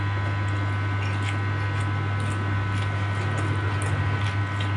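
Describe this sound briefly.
A man chewing a mouthful of fried instant noodles and rice close to a lapel microphone, with wet mouth sounds and small scattered clicks, over a steady low hum.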